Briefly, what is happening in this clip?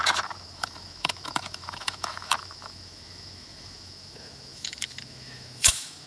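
Insects singing steadily at a high pitch.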